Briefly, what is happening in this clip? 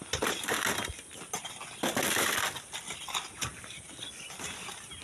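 Hand tools scraping and crunching into sand and gravel in short, irregular bursts.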